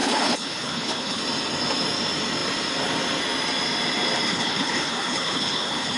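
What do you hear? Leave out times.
Steady rushing noise with no clear source.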